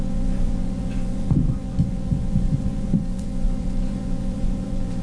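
Steady low electrical hum, with a cluster of soft low thumps about one and a half to three seconds in.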